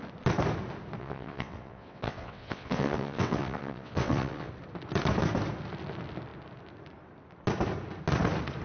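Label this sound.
fireworks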